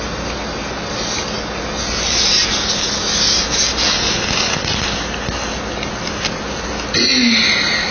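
Small dog licking and nibbling at its own hindquarters: soft wet licking sounds, busiest in the first half, with one short, louder burst of noise about six and a half seconds in.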